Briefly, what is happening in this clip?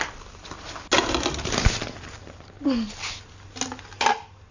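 Kitchen handling sounds at an oven: scattered knocks and clatters of an oven door and a metal tray.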